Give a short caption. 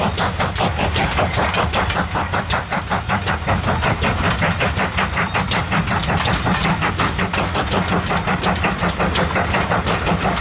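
Steam locomotive hauling a passenger train, its exhaust beating quickly and evenly as it works along the line.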